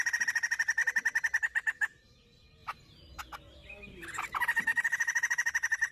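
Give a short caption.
White-crested laughingthrush (poksay jambul) calling loudly in repeated bouts of rapid, chattering laughing calls.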